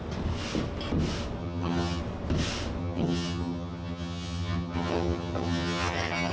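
Cleanup work on a bare floor: a long-handled cleaning tool knocking and scraping, with a run of sharp wooden knocks about two-thirds of a second apart. Near the end comes a longer spell of rubbing and rattling.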